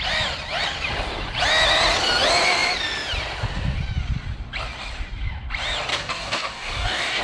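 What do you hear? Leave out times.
Losi 8ight-E electric 1/8-scale buggy's brushless motor and drivetrain whining in about five bursts, the pitch rising and falling as the throttle is punched and released.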